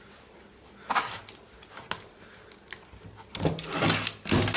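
Plastic housing of a disassembled Bluetooth speaker being handled on a wooden workbench: scattered clicks and knocks, with a louder cluster of clatter near the end.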